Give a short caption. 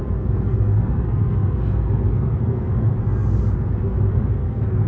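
Steady low road rumble inside a Toyota's cabin at highway speed on a wet road, with a few short hisses.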